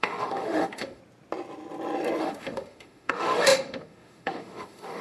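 Diced onion scraped off a wooden cutting board into a stainless steel pot: about four scraping strokes across the board and against the pot's rim, each half a second to a second long, the loudest a little past halfway.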